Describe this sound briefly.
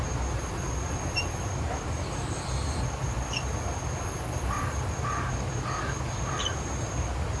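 An insect's steady, pulsing high-pitched trill.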